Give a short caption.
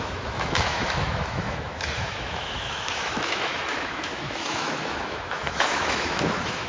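Hockey skate blades scraping and carving on the ice, with several sharp clacks of sticks on the puck.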